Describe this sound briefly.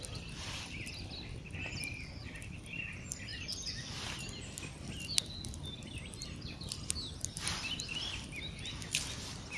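Wood campfire crackling, with a couple of sharp pops standing out, over birds chirping.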